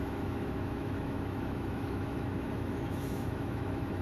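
Crab boat's engine running at idle: a steady low rumble with a constant hum.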